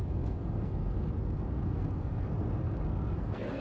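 Jet airliner cabin noise in flight: a steady, loud, low rumble of the turbofan engine and airflow heard from a window seat beside the engine. It cuts off near the end, giving way to voices.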